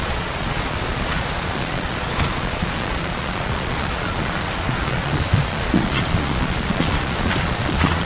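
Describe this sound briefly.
Hoofbeats of a horse galloping on grass turf.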